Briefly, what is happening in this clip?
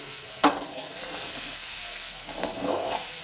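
Vegetables and freshly added spinach leaves sizzling in a hot pan, stirred and scraped over and over with a spatula, with a few sharp knocks of the spatula against the pan.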